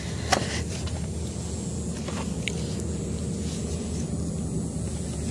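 Light clicks and rustles of a pen and the pages of a paper guest book being handled, a few scattered ticks over a steady low outdoor rumble.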